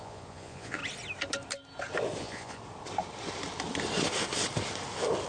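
Weihrauch HW97 underlever spring air rifle being handled and reloaded: a quick run of sharp metallic clicks about a second and a half to one and a half seconds in, then irregular rustling and small knocks of handling.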